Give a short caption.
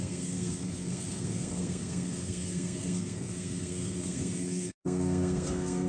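Speedboat engine running steadily under way, with the rush of wind and water around the hull.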